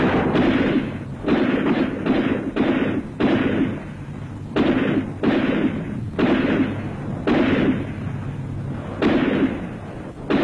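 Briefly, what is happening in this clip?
Battle gunfire on an old, narrow-band soundtrack.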